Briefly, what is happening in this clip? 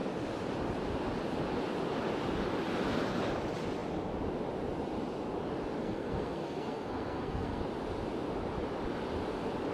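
Ocean surf breaking and washing up the beach, a steady rushing wash with wind buffeting the microphone.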